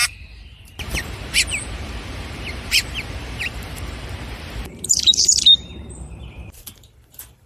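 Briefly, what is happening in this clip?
Small songbirds chirping in three short bursts of quick high notes, over a low outdoor background hum that cuts in and out abruptly.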